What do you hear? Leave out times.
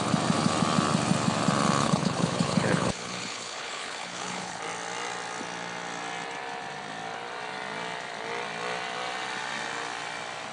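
Vintage snowmobile engines running.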